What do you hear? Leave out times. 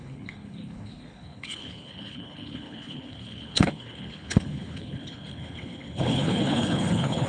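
Handheld gas torch.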